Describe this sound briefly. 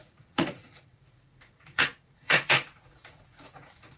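Plastic fan guard grille being fitted onto the top of a BALMUDA AirEngine air purifier: light plastic taps and rattles.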